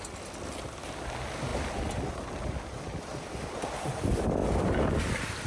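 Wind buffeting the microphone over water rushing and splashing past a sailing trimaran's hull, with a louder surge about four and a half seconds in.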